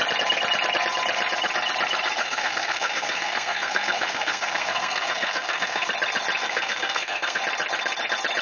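PM Research No. 3 flame licker vacuum engine running fast, belt-driving a homemade four-stamp gold battery stamper: a loud, steady, rapid clatter of the stamp stems lifting and dropping, mixed with the engine's own ticking. The beat gets sharper near the end.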